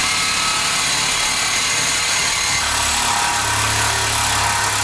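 Reciprocating saw (Sawzall) cutting through a metal exhaust pipe, starting abruptly just after the beginning and running steadily.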